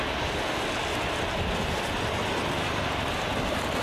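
Steady rumbling noise of a Boeing 737-300 freighter's jet engines as it taxis at low power, with wind buffeting the microphone. It swells slightly about one and a half seconds in.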